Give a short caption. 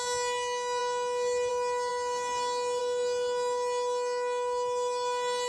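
American Signal Corporation T-128 rotating tornado siren sounding its steady alert signal for a routine test: one unbroken tone at a fixed pitch, swelling and fading a little as the rotating head sweeps around.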